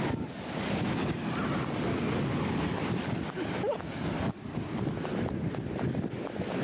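Strong, gusty wind blasting across a camcorder microphone, in the winds close to a violent tornado. The noise surges and dips unevenly, briefly dropping off a couple of times.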